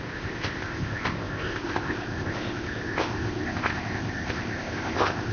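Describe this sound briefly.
A vehicle engine idling steadily, its hum growing slightly louder, with a few faint clicks.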